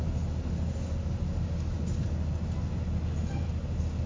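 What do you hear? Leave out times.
Inside a KiHa 48 diesel railcar on the move: a steady low drone from the diesel engine together with the rumble of the wheels on the rails, with a few faint clicks and rattles from the carriage.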